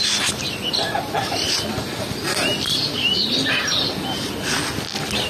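Birds chirping outdoors: many short, rising calls scattered across a faint background, with a few sharp clicks.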